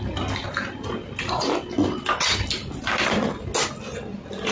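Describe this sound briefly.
Eating sounds: irregular wet mouth smacks and chewing clicks, with fingers mixing rice on the plates.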